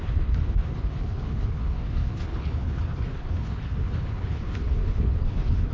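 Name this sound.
wind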